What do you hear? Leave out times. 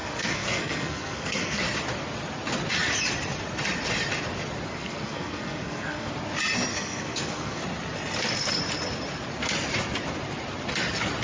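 CNC tube punching machine punching a row of square holes along a metal tube.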